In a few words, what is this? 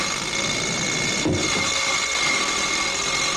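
car engine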